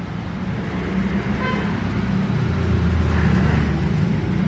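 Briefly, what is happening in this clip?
Road traffic: a low rumble of passing vehicles that swells and fades, with a few brief high chirps scattered through it.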